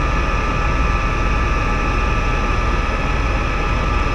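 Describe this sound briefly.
Helicopter in flight heard from inside the cabin: the engine and rotors running steadily, a deep constant drone with a steady high whine over it.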